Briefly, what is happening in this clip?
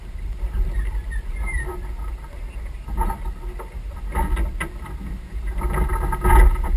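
Keelboat sailing under way: a steady low wind rumble on the microphone and water rushing along the hull.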